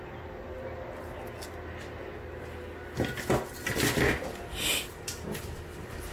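Small plastic spring clamps clattering and clicking against one another as they are picked up from a pile, a cluster of knocks about two and a half to four seconds in, then a brief rustle.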